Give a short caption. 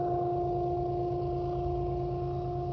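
Diesel-electric freight locomotives working under power as the train approaches: a steady engine drone that grows gradually louder, with a constant whine over it.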